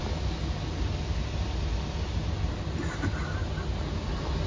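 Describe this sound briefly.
Steady low rumble with a fainter hiss above it, unchanging and without distinct knocks or tones.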